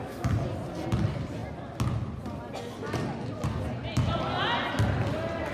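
Basketball bounced repeatedly on a gym floor as it is dribbled up the court, over the voices of players and spectators.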